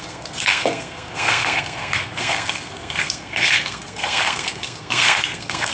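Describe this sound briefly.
Wet squelching of bare hands kneading chunks of seer fish in a thick red masala paste in a plastic bowl, in soft, irregular strokes.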